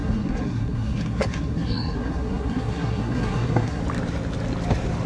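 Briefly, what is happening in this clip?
Jet ski engine idling steadily, with faint voices talking in the background.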